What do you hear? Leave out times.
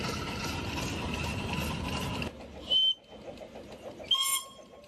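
Steam locomotive running, with a steady tone and slowly rising whines over its noise.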